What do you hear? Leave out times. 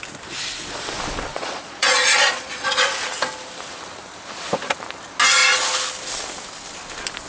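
Metal spatula scraping across the steel plate of a flat-top griddle in four strokes, sliding under the warmed burritos and clearing the surface. Each scrape has a ringing metallic tone, and there is faint sizzling between strokes.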